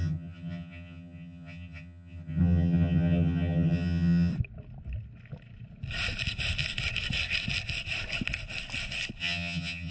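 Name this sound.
scuba bubbles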